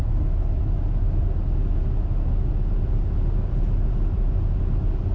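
Steady low rumble of a vehicle's engine and road noise, heard inside the cab while driving.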